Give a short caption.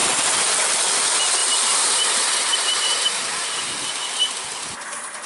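Outdoor ambience.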